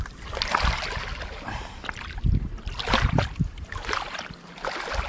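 Shallow water lapping and splashing at the shoreline in irregular swells, with wind buffeting the microphone.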